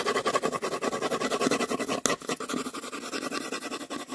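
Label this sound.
pencil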